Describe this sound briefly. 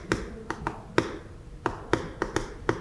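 Chalk tapping and scratching on a chalkboard as words are written.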